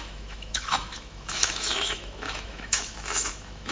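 Close-up crunching bites and chewing of bamboo shoot, with a few sharp crisp snaps among crackly chewing sounds.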